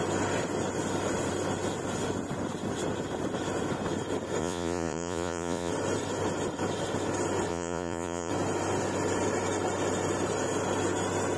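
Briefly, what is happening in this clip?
Truck-mounted borewell drilling rig running steadily as it drills, with dust and cuttings blowing out of the bore hole.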